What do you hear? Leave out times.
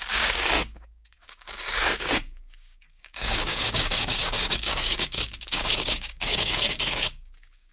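Velcro (hook-and-loop) strips being peeled off a board one after another.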